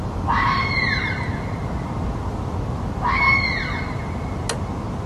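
Red fox screaming: two long, hoarse screams about three seconds apart, each rising and then falling in pitch, with a third beginning at the end. A single sharp click comes about four and a half seconds in.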